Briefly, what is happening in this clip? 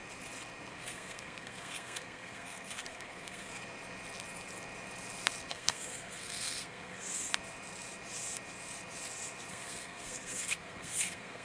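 Long natural fingernails scratching and rubbing over the skin of a forearm in short, irregular strokes.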